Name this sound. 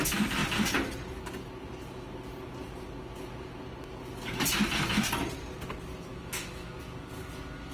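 box stitching machine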